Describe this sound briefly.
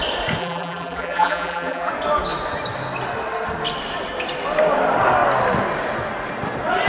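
Indoor basketball game: the ball bouncing on the court in irregular knocks, with players' voices calling out, echoing in a large hall.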